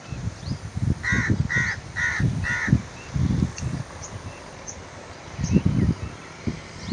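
A crow caws four times in quick succession, harsh calls about half a second apart. Low muffled thumps come and go throughout, loudest about five and a half seconds in, with faint small-bird chirps above.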